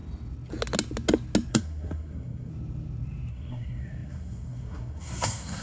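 Steady low rumble of background noise, with a handful of sharp clicks about one to two seconds in.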